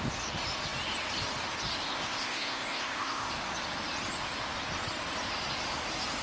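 Steady outdoor background noise of wind in the trees and distant road traffic, with a light gust of wind on the microphone just under half a second in.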